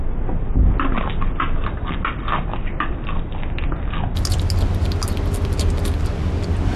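Bearded dragon chewing a feeder insect: a run of sharp crunches, several a second, for about three seconds. After that a low steady hum with fainter clicks.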